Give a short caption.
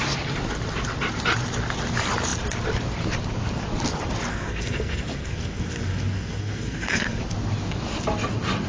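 Rottweiler puppies panting close to the microphone.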